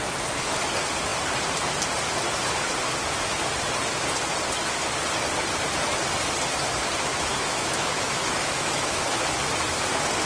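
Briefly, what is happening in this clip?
Steady rain, an even hiss that holds the same level throughout.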